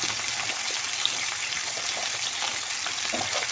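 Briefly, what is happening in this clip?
Brinjal (eggplant) pieces frying in hot oil in a wok: a steady sizzle with scattered crackles. A metal spatula stirs and turns the pieces now and then, with a few sharper clicks.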